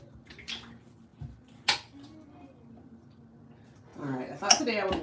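Two or three light, sharp clicks of small objects being handled on a tabletop, then a woman starts speaking a little over halfway through.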